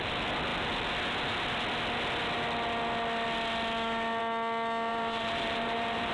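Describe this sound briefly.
Parkzone F27B Stryker's brushless electric motor and pusher propeller whining at a steady pitch under loud wind rush over the microphone in flight.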